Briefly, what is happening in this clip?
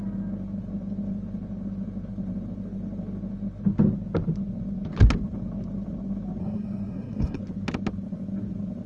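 A steady low machine hum.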